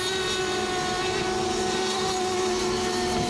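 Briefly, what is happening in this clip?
Several FSR-O 7.5 cc radio-controlled racing model boats running flat out, their small two-stroke engines making a steady, overlapping high-pitched whine whose pitch drifts slightly as the boats round the course.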